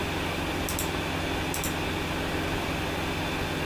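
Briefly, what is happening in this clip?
Four faint computer mouse clicks, each a quick double tick of press and release, over near-silent room tone.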